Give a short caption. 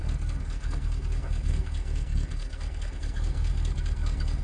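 1982 GMC C6500 grain truck's engine running steadily while the hydraulic hoist lowers the grain box.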